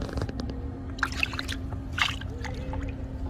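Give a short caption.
Hands handling bamboo-tube fishing line reels and kneading bait: scattered light clicks and taps.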